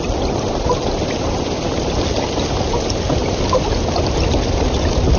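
Water flowing steadily, with many small bubbling plinks over a continuous rushing hiss.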